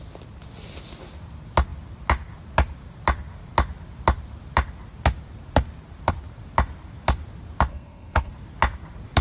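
An axe pounding the top of a wooden stake to drive it into the ground. There are about sixteen sharp knocks at a steady two a second, starting about two seconds in.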